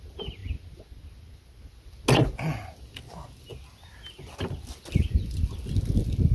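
Hand tools clinking and knocking on metal as a wrench is worked on the nut of a seized, corroded RV storage-bin cam lock, with one sharp clank about two seconds in. Low rumbling handling noise in the last two seconds.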